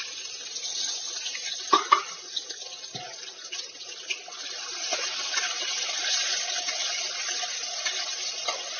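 Raw peanuts deep-frying in hot oil in a steel wok: a steady sizzling hiss, with a few sharp knocks of the metal spatula against the wok as they are stirred.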